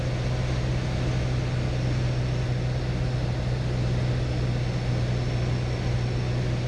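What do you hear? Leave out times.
Cessna 172's piston engine and propeller droning steadily in flight, heard from inside the cockpit.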